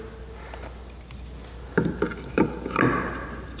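Hands knocking a wooden piece and a hot glue gun against a plastic mold box and the table while the piece is pressed into the mold. There are four short, sharp knocks in the second half, and the one near the end is the loudest.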